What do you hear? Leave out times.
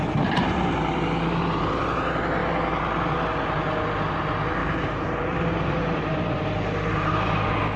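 Volvo EW130 wheeled excavator's diesel engine running steadily.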